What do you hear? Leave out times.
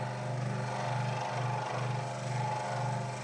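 Scroll saw running, its reciprocating blade cutting through a small piece of wood.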